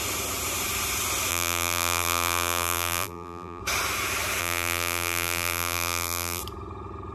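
Fengda airbrush spraying paint: a steady hiss of air in two bursts, about three and a half and then about three seconds long, with a short break between, over a low steady hum.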